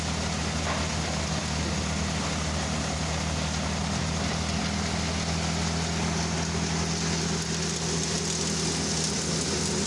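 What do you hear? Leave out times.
Tractor-driven multicrop thresher running steadily: the tractor engine's even hum under a constant hiss of the threshing machine and grain pouring from the outlet chute into a jute sack.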